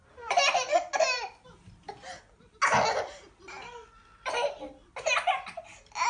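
A young child laughing in short bursts, with a louder burst about two and a half seconds in.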